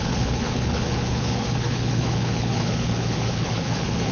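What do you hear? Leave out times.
Cabin noise inside a 2012 Gillig Low Floor city bus under way: a steady engine drone mixed with road noise.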